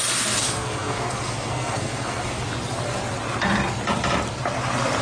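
Chicken broth poured through a metal strainer onto hot toasted bulgur in a pot, hissing loudly as it hits. The hiss dies away about half a second in, leaving a quieter steady liquid sound, with a few light clicks near the end.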